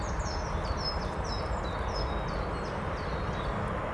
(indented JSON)
{
  "title": "Braník woodland above the station, Nad Údolím, Praha, Czechia - Braník woodland above the station",
  "date": "2022-04-06 11:33:00",
  "description": "This track sound very noisy, but it is quite representative of what is heard here. All the roads, railways and tram lines running along the valley beside the river Vltava create the constant rushing aural background to the whole area where ever you are. This spot is in woodland, but just above the multiple transport systems. On this recording a nuthatch calls, trams squeal and the almost lost loudspeakers announce an incoming train to Braník station. It is windy. At the end a single train engine passes very close on the upper railtrack.",
  "latitude": "50.03",
  "longitude": "14.41",
  "altitude": "227",
  "timezone": "Europe/Prague"
}